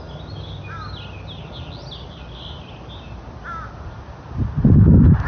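Birds calling: a run of quick high chirps over the first three seconds and short two-note calls repeated a few times. A loud low rumble starts about four and a half seconds in.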